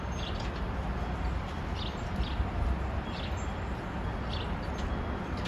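Gusty wind of about 60 km/h blowing across the microphone with a steady low rumble, while short high chirps, likely from a small bird, come every second or so.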